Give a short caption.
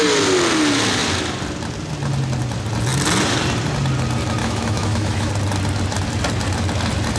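Pulling tractor's engine idling.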